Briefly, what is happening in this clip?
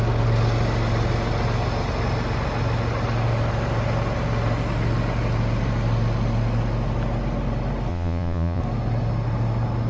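John Deere 8320R tractor's 9.0-litre six-cylinder diesel idling steadily, with a constant low hum.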